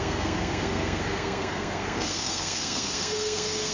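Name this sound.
diesel train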